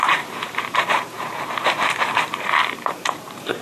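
Small dry pebbles crackling and rattling in a plastic tub as a peanut-butter-coated apple piece is pressed and rolled in them. It is a dense run of small crunches and clicks, thinning after about three seconds to a few separate clicks.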